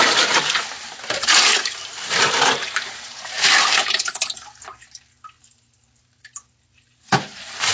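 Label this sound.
water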